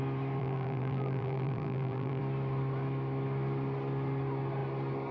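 An engine running steadily at a constant speed: a loud, even drone.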